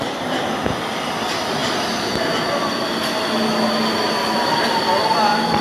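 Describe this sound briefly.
Metro train running into an underground station and slowing to a stop: a steady rumble with a whine that falls in pitch as it brakes, a thin steady high tone, and a few sharp clicks.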